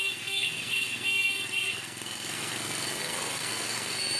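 Heavy rain hissing on a wet street, with motorbikes and cars passing through it. For the first two seconds, a high beeping tone pulses about four times a second over the rain.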